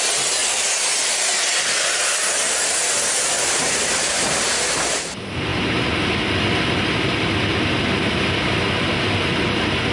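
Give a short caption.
Class 15F steam locomotive blowing down its boiler to purge built-up impurities.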